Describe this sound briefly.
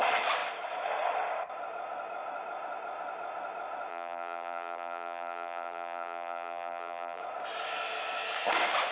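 RC tank's sound unit running a steady engine-idle hum through its small speaker, broken by firing effects.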